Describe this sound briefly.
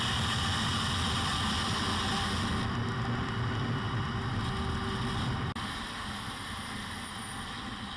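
Arctic Cat snowmobile's two-stroke engine running steadily at speed, heard from on the sled.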